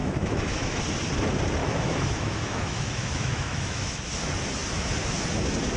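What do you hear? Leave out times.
Steady, dense rush of a hovering rescue helicopter's rotor and engines, mixed with strong wind buffeting the microphone.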